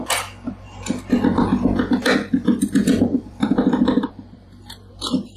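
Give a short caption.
Two metal spatulas chopping blueberries and cream against the frozen steel plate of a rolled-ice-cream pan, with a steady low hum underneath.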